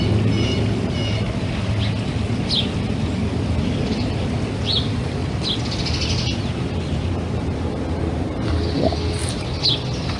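Songbirds chirping faintly in the background: a quick run of short notes at the start, then a few single chirps spaced a second or more apart, over a steady low hum.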